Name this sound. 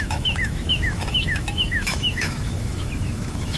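bird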